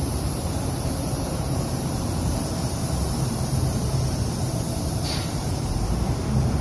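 Steady low rumble and high hiss from a spray paint booth's ventilation fans running while a spray gun sprays paint.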